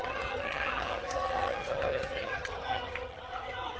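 Several voices of players and spectators shouting and calling out over one another at a football ground.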